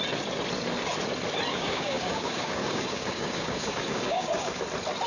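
Dense, continuous clatter of hollow plastic ball-pit balls knocking together as puppies scramble through them.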